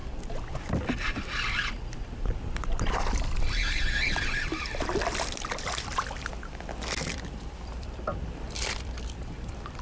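Water splashing and sloshing beside a kayak as a small hooked speckled trout is reeled in and lifted out, with a few sharp splashes.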